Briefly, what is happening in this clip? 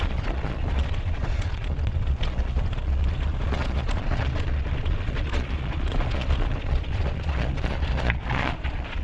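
A mountain bike riding over a rough dirt trail: the tyres crackle over gravel and roots and the bike rattles, with a steady wind rumble on the GoPro's microphone.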